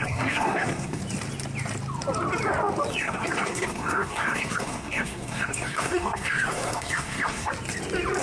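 A flock of chickens clucking while they feed, many short overlapping calls one after another, with scattered small clicks among them.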